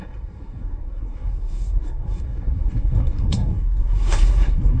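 Jaguar I-Pace electric SUV accelerating hard, heard inside the cabin: a low road and tyre rumble that grows steadily louder as the car gathers speed. A couple of brief sharp sounds come near the end.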